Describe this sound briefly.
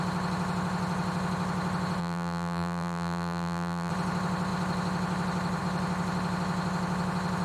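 The bus's Detroit Diesel 6-71 two-stroke diesel running steadily at one speed.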